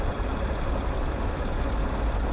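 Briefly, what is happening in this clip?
A Honda NXR 160 Bros single-cylinder motorcycle engine idling steadily while the bike waits at a junction, with surrounding city traffic running.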